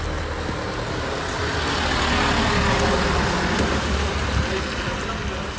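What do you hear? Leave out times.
A motor vehicle driving past.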